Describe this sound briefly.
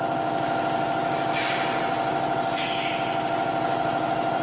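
AccTek AKM1325C CNC router running an automatic tool change at its linear tool rack: a steady machine hum with several held tones, broken by a few short hisses.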